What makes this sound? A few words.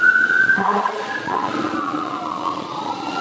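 siren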